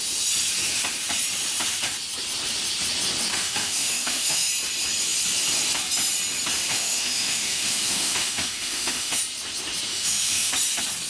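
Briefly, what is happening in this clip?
Long container freight train's flat wagons passing at speed: a loud rushing hiss of steel wheels on rail, broken by repeated sharp clacks as the wheels cross rail joints.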